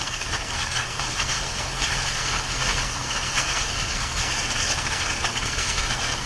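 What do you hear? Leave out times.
Jeep Wrangler crawling at low speed on a rough, muddy trail: a steady low engine drone under the crunching and crackling of tyres over stones, leaves and mud.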